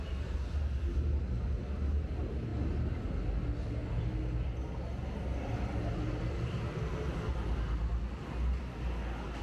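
A deep, steady rumble, like a distant engine drone, that dips briefly near the end.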